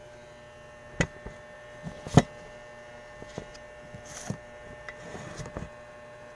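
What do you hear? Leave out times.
A steady electrical hum.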